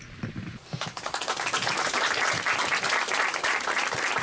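Audience applauding, the clapping starting about a second in after the end of a speech and then holding steady.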